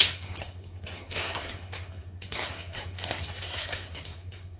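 Crinkling and rustling of a metallized anti-static bag as the replacement LCD panel is pulled out of it, in irregular crackly bursts over a steady low electrical hum.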